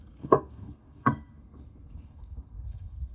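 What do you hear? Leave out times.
Kitchen knife cutting garlic cloves on a wooden cutting board: a few separate sharp knocks of the blade on the wood.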